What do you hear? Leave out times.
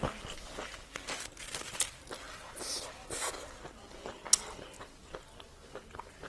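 Close-miked eating by hand: crisp crunches of raw cucumber and wet chewing of rice and curry, with many sharp mouth clicks.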